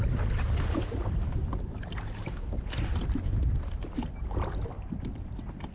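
Wind rumbling on the microphone and water sloshing around a kayak at sea, loudest at first and easing off, with a few sharp clicks.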